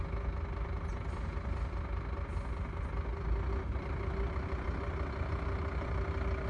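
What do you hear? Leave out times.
Scania P270 truck's diesel engine running steadily, with a steady high whine over the engine noise.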